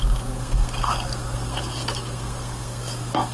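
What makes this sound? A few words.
plastic tub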